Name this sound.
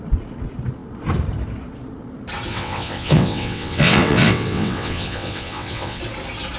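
oven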